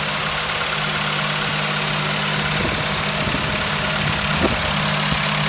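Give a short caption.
Honda Integra Type R (DC2) B18C 1.8-litre DOHC VTEC four-cylinder engine idling steadily at an even, settled idle, heard close up from the open engine bay.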